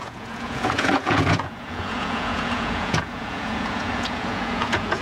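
Rummaging in an open, frosted freezer: a few knocks and clatters of frozen packages and shelving, then a steady rushing noise with a few sharp clicks.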